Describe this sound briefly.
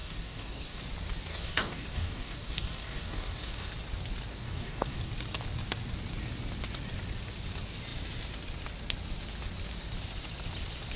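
Light rain falling in woodland: a faint, steady hiss with scattered ticks of drops.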